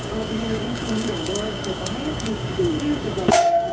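Multi-wire soap loaf cutter pushed down through a soap loaf; about three and a half seconds in, the wire frame hits its stop with one sharp clang and the wires ring on briefly with a clear tone.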